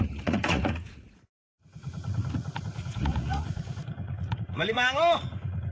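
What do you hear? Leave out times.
Wind buffets the microphone.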